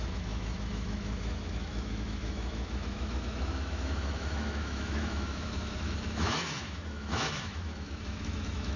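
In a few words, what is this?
car engine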